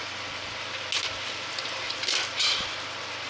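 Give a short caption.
Stripping and handling a box fan's lead wires.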